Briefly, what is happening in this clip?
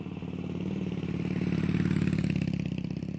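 Motorcycle engine running with a fast pulsing exhaust.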